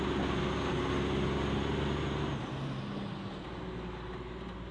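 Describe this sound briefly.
Tatra off-road truck's diesel engine running under load as the truck drives by, its pitch stepping up and down with the throttle.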